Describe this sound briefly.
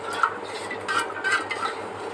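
Soaked split chickpeas (chana dal) being poured from a steel bowl into an aluminium pot of water, a rattling patter of lentils into the water with many small clinks as a spoon scrapes the bowl against the pot.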